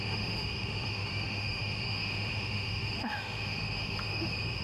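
Steady, high-pitched chorus of night insects, unbroken throughout, with one brief short sound about three seconds in.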